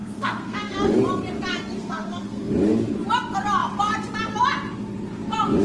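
A motorcycle engine idling steadily, with short rising revs about a second in, near three seconds and near the end, under people talking.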